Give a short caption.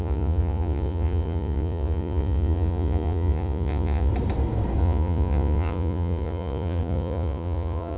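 Frankfurt R-type low-floor tram heard from inside the car: running over the rails with a heavy low rumble.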